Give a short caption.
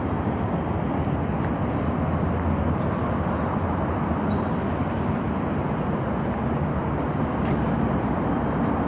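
Steady road traffic noise.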